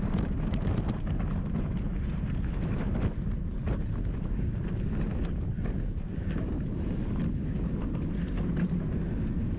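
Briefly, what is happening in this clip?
Mountain bike ridden over rough trail: steady wind buffeting on the microphone with tyre rumble and frequent rattles and clatters from the bike.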